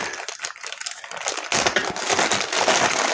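Thin plastic zip-lock bag crinkling as it is handled and pulled open, louder from about halfway through.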